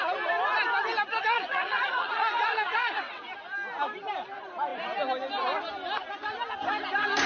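Several high-pitched voices chattering over one another, with no clear words. A short click opens it, and a louder burst comes near the end.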